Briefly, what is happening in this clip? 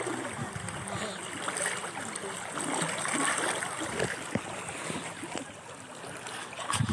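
A river running high and muddy after heavy rain: a steady wash of flowing floodwater, with a few sharp clicks along the way.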